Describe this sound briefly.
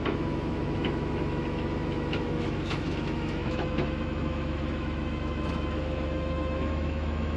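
Tow truck's winch running steadily as it pulls a vehicle up onto a tilted rollback bed: a continuous mechanical whine over a low engine hum.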